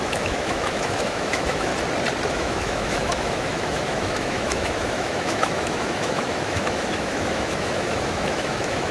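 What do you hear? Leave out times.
Steady rush of flowing river water, with faint trickling and a few light ticks as a plastic gold pan is tilted in the current and water and gravel wash off its lip.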